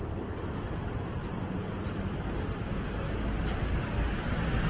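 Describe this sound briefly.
City street traffic: a steady rumble of road vehicles.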